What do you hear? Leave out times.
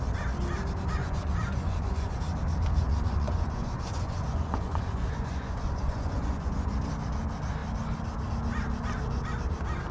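Wet sandpaper (3000 grit) on a foam disc holder, rubbed by hand back and forth over a plastic headlight lens in a steady scrubbing rhythm: the fine refining stage after 2000 grit. Birds call now and then in the background.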